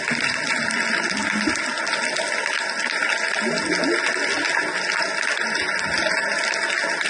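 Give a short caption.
Underwater ambience heard through a GoPro's waterproof housing: a dense, steady crackling of many fine clicks, muffled and filtered.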